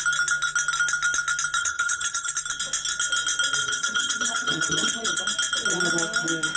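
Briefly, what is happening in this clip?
A metal bell rung rapidly and without pause, a steady high ringing made of very fast strokes.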